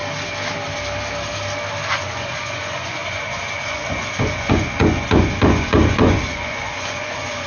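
A quick run of about seven knocks, about three a second, each louder than the last, over a steady faint hum with a thin high whine.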